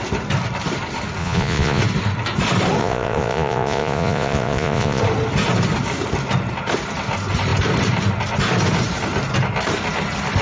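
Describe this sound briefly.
Automatic vertical salt packing machine running.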